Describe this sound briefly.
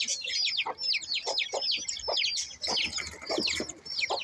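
Aseel chicks peeping continuously.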